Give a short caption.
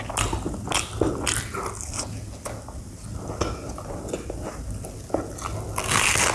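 Close-miked eating sounds: chewing crispy puri with dum aloo, with scattered crunches and wet mouth clicks.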